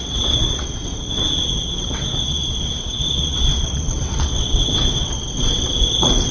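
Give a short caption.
Dense chorus of crickets and other insects, a steady high trill that pulses evenly. A few scattered sharp taps sound over it.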